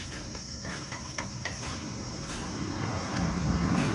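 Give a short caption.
Crickets chirping steadily in a continuous high trill, with scattered light clicks and knocks.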